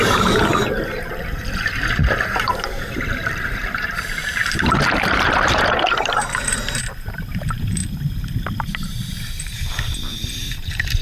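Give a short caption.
Scuba regulator breathing underwater.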